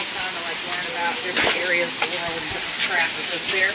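Indistinct voices of people talking, over a steady background hiss, with a couple of short sharp clicks.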